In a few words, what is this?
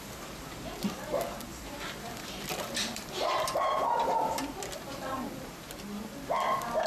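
dog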